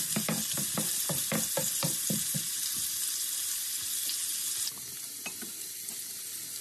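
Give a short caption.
Peas and diced carrots sizzling in oil and liquid in a nonstick frying pan.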